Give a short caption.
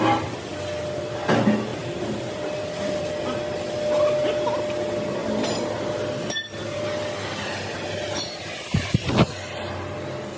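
Steel-fabrication workshop noise: a power tool runs steadily with a faint whine, with a few sharp metal clicks and knocks.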